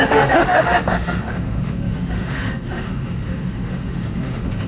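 Steady low hum and rumble inside a moving cable car cabin as it travels along the cable, with a man's voice talking briefly at the start.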